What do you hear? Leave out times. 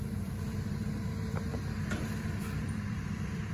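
The diesel engine of a Hitachi Zaxis 210 amphibious excavator runs steadily under working load while the machine digs and swings its bucket. There are a few faint knocks.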